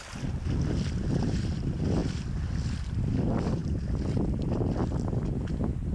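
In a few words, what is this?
wind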